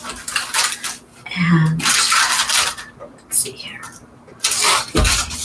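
Paper rustling and shuffling in several short bursts as a pile of stitched paper envelopes is handled and gathered into a stack, with a soft thump about four and a half seconds in.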